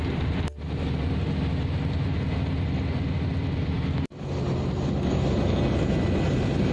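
Steady low rumble of a vehicle travelling at highway speed, engine and tyre noise heard from inside the cab. The sound cuts out sharply for an instant about half a second in and again a little past halfway.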